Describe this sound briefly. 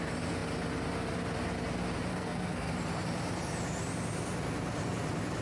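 Steady engine-room din of running marine diesel generator sets and auxiliary machinery.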